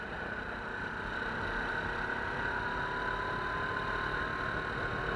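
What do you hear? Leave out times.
Go-kart engine heard from onboard while lapping, the revs climbing several times and dropping briefly in between.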